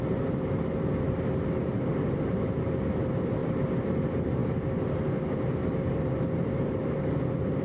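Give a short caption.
Cabin noise of an Airbus airliner in flight, heard from a window seat over the wing. A steady roar of jet engines and rushing air runs throughout, with a low, even hum of two tones.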